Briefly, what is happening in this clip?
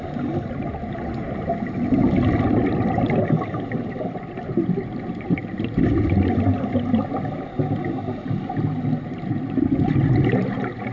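Heard underwater.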